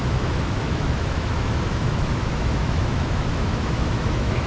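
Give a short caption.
Steady rush of creek water through a narrow rock gorge: a continuous even hiss with a deep rumble underneath.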